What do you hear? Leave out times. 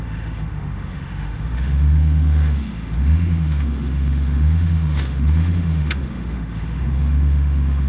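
Land Rover Discovery 2's engine, heard from inside the cabin, rising and falling in pitch several times as throttle is fed over rough wet ground, with a few sharp knocks.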